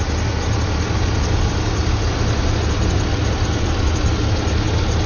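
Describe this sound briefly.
2005 Chevrolet Silverado 2500HD pickup engine idling steadily with its hood open, with a faint, rapid high-pitched ticking over the low engine note.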